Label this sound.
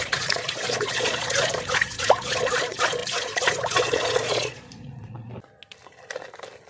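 water pouring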